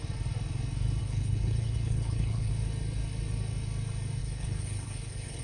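A low engine hum that swells about half a second in, then slowly fades.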